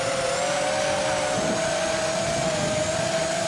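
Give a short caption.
FPV flying wing's electric motor and propeller whining, heard from the onboard camera over a rush of wind.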